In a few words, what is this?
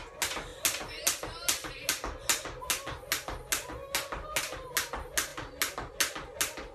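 clapping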